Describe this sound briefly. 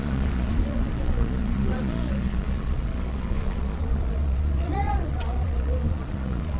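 City street traffic: a steady low engine hum from cars.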